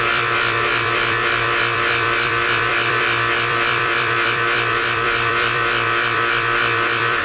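Electric vacuum pump running steadily with a low pulse about four times a second, pulling vacuum on a 4L80E valve body's actuator feed limit valve bore during a vacuum test; the pump stops near the end.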